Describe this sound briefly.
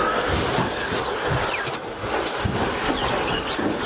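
Several 1/10-scale electric RC stadium trucks racing on a carpet track. Their motors whine, rising and falling in pitch as they speed up and slow down, over tyre noise and scattered knocks of the trucks hitting the track.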